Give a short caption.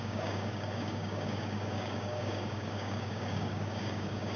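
2002 Maytag Atlantis top-load washing machine running with its basket turning: a steady motor hum under an even mechanical whir.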